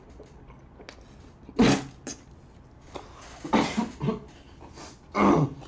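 A man coughing hard three times, about two seconds apart, each loud cough followed by a smaller one, on a mouthful of spicy chicken.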